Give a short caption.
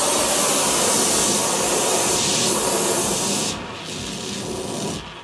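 Gas torch just lit, its flame hissing loudly and steadily.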